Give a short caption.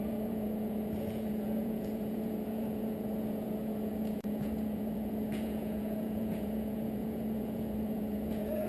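A steady, even machine hum with a constant low tone, and a few faint knocks.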